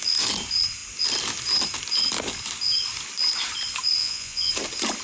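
Scattered splashes and sloshing of shallow stream water as someone wades through it, the loudest about two seconds in, over night insects chirping steadily about twice a second.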